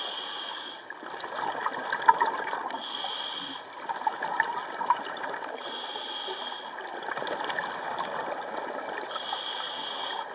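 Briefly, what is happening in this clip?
A scuba diver breathing through a regulator underwater.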